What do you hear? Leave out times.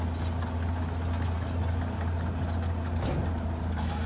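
Diesel dump truck engines running with a steady low drone while their tipper beds are raised and soil and rock slide out of them.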